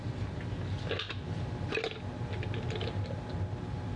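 Greasy steel planetary gears and the gear housing of a Warn M8000 winch clicking and clacking against each other as the gear set is pulled apart by hand: two sharper clacks about one and two seconds in, then a run of lighter clicks.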